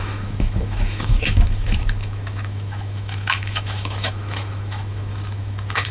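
Paper and card being handled on a craft table: light rustling and crackling, with two sharper clicks, one about one and a half seconds in and one about three and a half seconds in. A steady low hum runs underneath.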